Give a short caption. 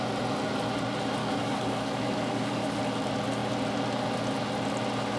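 Chicken of the woods mushroom pieces and eggs frying in oil in a pan.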